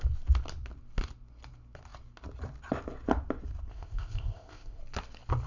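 A tarot deck being shuffled by hand: a quick run of papery card slaps and rustles, mixed with low thuds of handling.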